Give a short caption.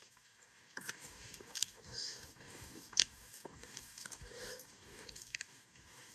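A person chewing and biting a mouthful of chicken curry and rice, eaten by hand, with many irregular sharp mouth clicks.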